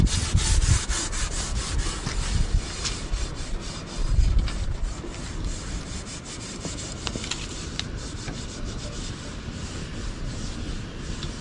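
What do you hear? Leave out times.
Continuous rubbing and scraping sounds, with low rumbling gusts of wind on the microphone.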